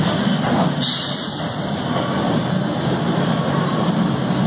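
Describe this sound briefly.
MBTA Red Line subway train running through an underground station, a steady rumble of steel wheels on rail.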